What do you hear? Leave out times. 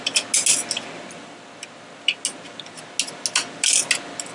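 Scattered light clicks and ticks of a small screwdriver working the tiny screws out of an iBook G4's battery bay.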